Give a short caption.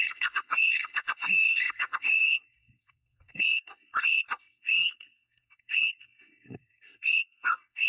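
Francolin calling loudly with repeated whistled notes.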